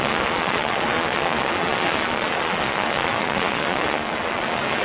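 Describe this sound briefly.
Steady rain falling on a wet wooden deck: a dense, even hiss with no letup and no thunder.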